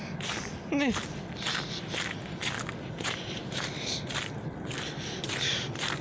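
Footsteps in fresh snow at a steady walking pace, about two to three steps a second.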